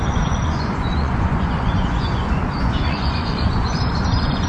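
Birds chirping, with short repeated trills, over a steady low rumbling noise.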